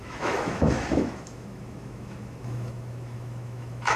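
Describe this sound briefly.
A pool cue being handled: a few sharp clicks and knocks.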